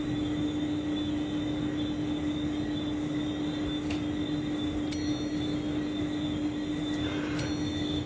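Steady droning hum from a running machine, a constant low tone over an even background noise, with a few faint clicks.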